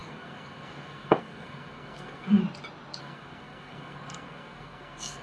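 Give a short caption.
Eating with the fingers, close to the microphone.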